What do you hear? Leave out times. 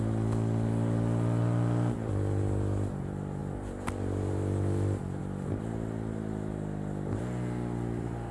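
TVS Apache RTR 200 4V's single-cylinder engine under way.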